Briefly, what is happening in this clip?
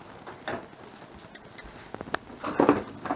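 Kitchen items being handled: scattered clicks, knocks and light rustles.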